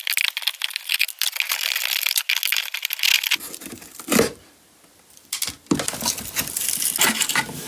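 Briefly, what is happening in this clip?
Old fabric covering being peeled and torn off a wooden suitcase, with scattered clicks and taps of a metal tool against the case.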